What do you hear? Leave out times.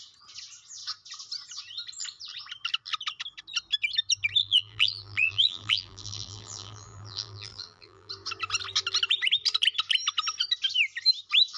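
Malaysian pied fantail singing.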